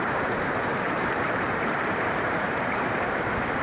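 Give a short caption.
Mountain stream rushing over boulders and small cascades: a steady, unbroken rush of water close by.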